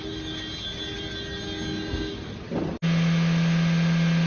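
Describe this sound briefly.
Maruti Suzuki WagonR's four-cylinder K-series Dual Jet engine running after a camshaft replacement.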